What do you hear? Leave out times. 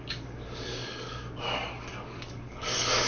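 Two short, sharp breaths drawn in through the mouth.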